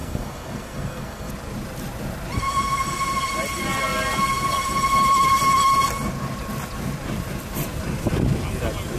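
Whistle of an approaching steam rack-railway locomotive: one long, steady blast starting about two and a half seconds in and lasting about three and a half seconds, over a low rumble.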